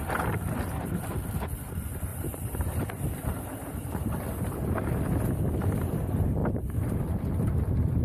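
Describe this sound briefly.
Mountain bike rolling fast down a dirt trail: wind buffets the action camera's microphone over tyre roar on the dirt, with a constant clatter of small knocks and rattles from the bike.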